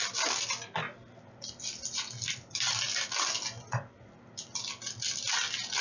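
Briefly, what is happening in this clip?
Foil wrapper of a hockey card pack crinkling and tearing as it is ripped open by hand, in repeated bursts of crisp rustling, as the cards are pulled out.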